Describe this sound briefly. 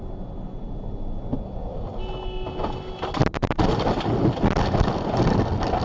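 Dashcam recording of loud vehicle road and wind noise.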